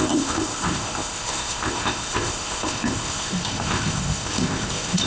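Food sizzling in a pan while being stirred, with light clicks of the utensil against the pan and one sharp clink near the end.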